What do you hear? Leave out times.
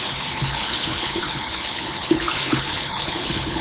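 Bathroom sink tap running steadily into the basin while a face is rinsed clean of foaming cleanser.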